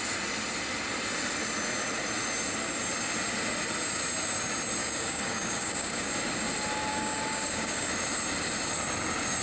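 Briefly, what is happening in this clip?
Airbus AS350 Écureuil helicopter running on the ground with its rotor turning: a steady high turbine whine over the rotor noise.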